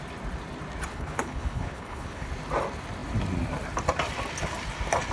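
Thin T-bone steak starting to sizzle faintly in a hot aluminium mess tin, with light crackles. In the second half a metal fork clicks a few times against the tin.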